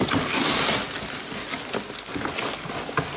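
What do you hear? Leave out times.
Packaging rustling and crinkling with many small knocks and clicks as a mail-order plant is handled out of its wrapping.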